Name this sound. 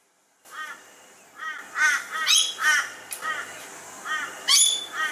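birds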